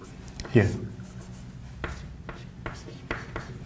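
Chalk on a blackboard: a quick run of short taps and scratches during writing, in the second half.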